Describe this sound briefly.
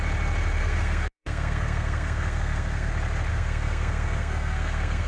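A steady, unchanging truck engine idling sound with a low hum and a thin constant whine.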